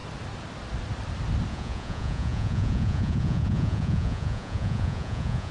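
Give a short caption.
Wind on the microphone.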